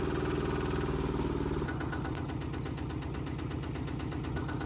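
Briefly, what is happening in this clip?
Quick H-140R rice combine harvester running steadily under load, engine and machinery together.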